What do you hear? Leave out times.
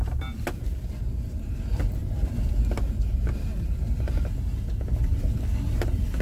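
Inside the cabin of a SsangYong Rexton Sports Khan pickup driving on a rough dirt track: a steady low rumble from the engine and tyres, with scattered clicks and knocks as the truck goes over bumps.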